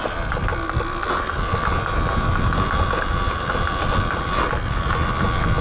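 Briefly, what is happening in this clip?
Talaria Sting R MX4 electric dirt bike riding up a steep dirt trail, its motor giving a steady whine. The tyres and drivetrain clatter over the rough ground in many short knocks, and wind rumbles on the microphone.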